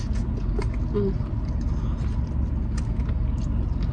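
Steady low rumble of an idling car heard inside the cabin, with scattered small clicks and mouth sounds of someone eating chicken wings, and a brief vocal hum about a second in.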